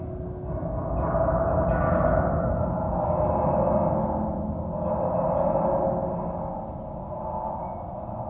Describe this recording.
playing a wire fence in Macka park.